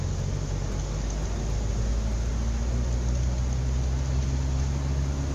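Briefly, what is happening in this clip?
Engine of a moving road vehicle running steadily along a busy city street, in a mix of traffic noise and short horn toots.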